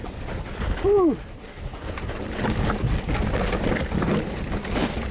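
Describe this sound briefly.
Mountain bike riding a rough dirt singletrack: tyres on earth and stones, with irregular rattles and knocks from the bike frame and chain over the bumps.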